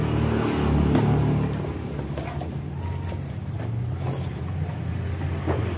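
A steady, low engine rumble of a motor vehicle, with a few light clicks over it.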